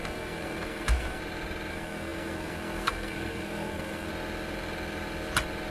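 Three sharp computer mouse clicks, about a second in, three seconds in and near the end, over a steady low electrical hum.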